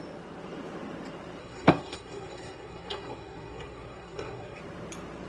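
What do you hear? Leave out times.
Kitchen dishes and utensils knocking together.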